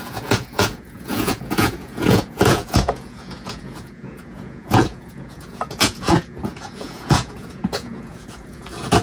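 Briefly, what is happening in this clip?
Hands picking at and slitting the packing tape on a cardboard shipping box.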